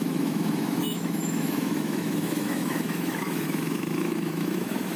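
Slow, dense road traffic close by: motorcycle engines and a dump truck's engine running together in a steady, loud mix.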